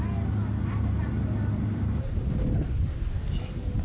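Steady low drone of a sailboat's motor, heard inside the cabin. About two seconds in, it cuts to wind buffeting the microphone outdoors.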